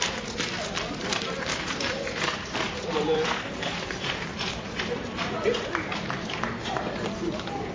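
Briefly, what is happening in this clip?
Indistinct voices around a baseball field.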